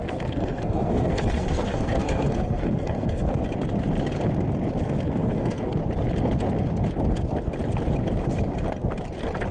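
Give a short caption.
Mountain bike riding fast down a dirt forest trail: a steady loud rumble of knobby tyres on the ground mixed with wind buffeting the camera microphone, with occasional sharp knocks as the bike goes over roots and rocks.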